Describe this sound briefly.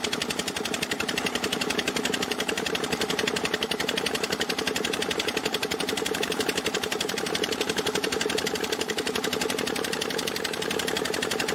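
Engine running steadily with a fast, even chugging beat, its pitch creeping slightly upward, over water splashing and pouring from a sand-slurry pipe onto the dump truck's bed.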